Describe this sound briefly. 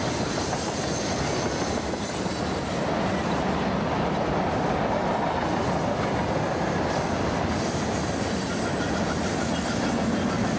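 Freight cars of a long mixed freight train rolling past at close range, their steel wheels on the rail making a loud, steady, unbroken noise.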